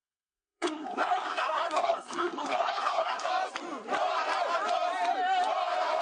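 A large crowd of protesting students shouting and chanting together, starting abruptly about half a second in.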